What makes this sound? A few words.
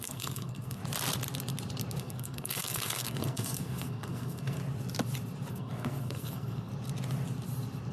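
plastic wrap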